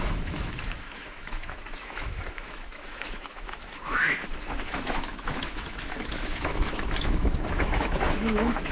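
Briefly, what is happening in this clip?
Bicycle riding fast down a rough dirt single-track.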